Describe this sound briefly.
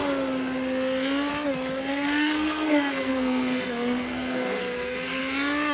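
Electric immersion blender running in a bowl of thick, stiffened homemade dish soap paste, its motor whine wavering up and down in pitch as the blade meets more or less resistance while she whips the soap.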